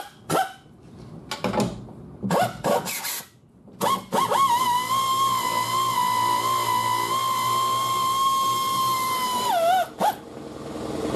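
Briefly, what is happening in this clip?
Pneumatic 1/4-inch stubby air ratchet running in long bursts.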